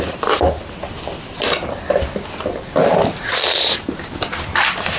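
Soft handling of squishy fidget toys: a few faint taps and rustles, with a short hiss about three and a half seconds in.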